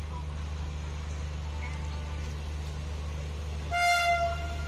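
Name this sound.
train horn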